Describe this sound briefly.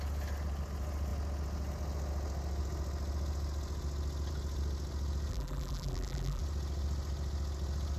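Gas engine of a Norwood HD36v2 portable bandsaw mill running steadily at lower speed.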